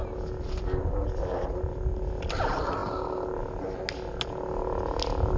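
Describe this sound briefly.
LED lightsaber blades striking each other while sparring.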